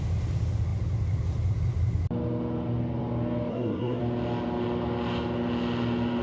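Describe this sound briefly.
Single-engine floatplane's piston engine and propeller running steadily at takeoff power, a sustained drone with a strong pitched tone.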